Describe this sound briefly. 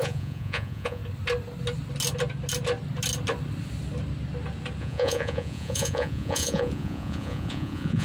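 Irregular metallic clicks and taps of hand tools working on the top of a small single-cylinder stationary engine, with ratchet-like clicking, over a low steady rumble.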